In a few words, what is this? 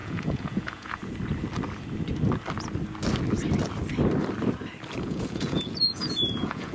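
meadowlark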